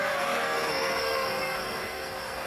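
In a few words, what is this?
RC helicopter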